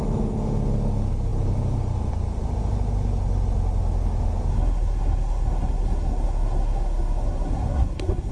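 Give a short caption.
Piper Arrow's four-cylinder Lycoming engine at idle, a low steady drone heard inside the cabin, as the plane rolls out on the runway after landing.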